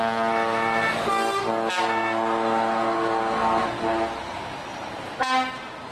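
Truck air horn sounding a long, steady blast of several tones for about four seconds, broken briefly near the middle, then a short toot about five and a half seconds in.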